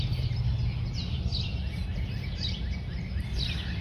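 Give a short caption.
Songbirds chirping, short high chirps in scattered clusters throughout, over a steady low background hum.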